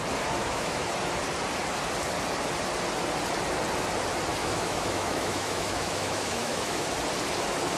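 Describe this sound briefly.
Heavy rain pouring down onto a paved street and pavement, a dense, steady hiss.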